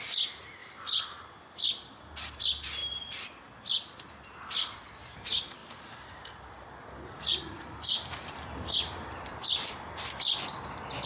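A small bird chirping over and over: short, sharp chirps, one to three a second, with a faint hiss from an aerosol spray-paint can underneath.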